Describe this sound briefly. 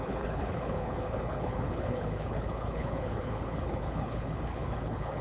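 Heavy earthmoving machine's diesel engine running steadily.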